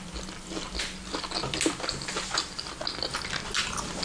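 A person chewing a mouthful of food close to the microphone, with scattered small wet clicks and smacks, over a faint steady low hum.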